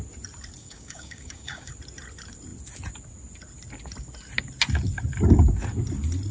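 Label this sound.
trolling motor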